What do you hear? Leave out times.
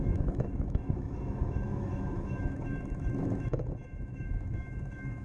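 Rolling noise of a bicycle ridden on pavement: a steady low rumble of wind on the microphone and tyres on concrete, with a faint, steady high whine over it.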